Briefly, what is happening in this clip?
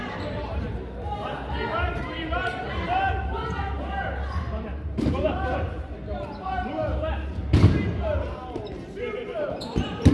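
Several players calling and shouting over one another during a dodgeball game in a large hall, with dodgeballs hitting the wooden floor or players in a handful of sharp thuds.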